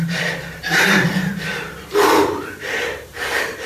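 A man's forceful, voiced exhalations while shadowboxing: sharp hissing grunts about once a second, three loud ones and then two fainter ones near the end.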